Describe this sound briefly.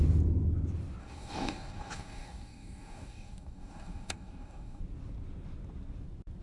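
Low rumble of handling with a sharp click.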